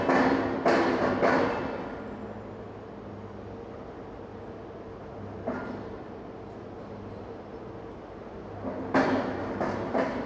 The Loudest Buildingsite in Berlin followed by blessed quiet
Berlin is a city of many buildingsites at the moment. This is loudest Ive yet heard. When the machine finally stops there is a sense of great relief and hearing expands into the quiet.